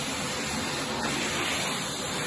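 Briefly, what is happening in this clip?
Dyson cordless stick vacuum running steadily as it is pushed over a laminate floor: an even motor rush with a faint high whine on top.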